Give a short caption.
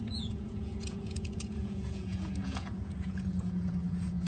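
Cabin noise of a Sukhoi Superjet 100 taxiing: a steady low rumble with the hum of its SaM146 turbofan engines.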